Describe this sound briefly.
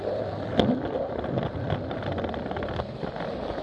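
Battery-powered Plarail toy train running along plastic track, heard close up from the camera riding on it: the small motor and gearbox run steadily while the wheels rattle over the track, with scattered clicks.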